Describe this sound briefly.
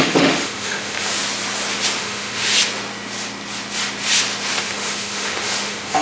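Chisel paring shavings off the rough face of a green, wet white-pine tenon.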